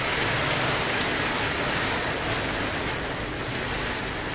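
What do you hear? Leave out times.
Street traffic: vehicles driving past.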